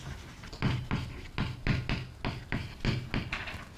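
Chalk writing on a blackboard: a quick run of about a dozen short, sharp taps as the chalk strikes and strokes across the board, starting about a second in.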